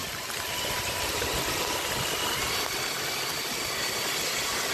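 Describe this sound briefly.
Wind buffeting the phone microphone and rain over rushing floodwater, with the faint steady whine of RC crawler trucks' electric motors as they wade through.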